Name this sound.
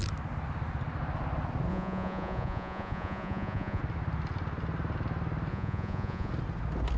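dirt bike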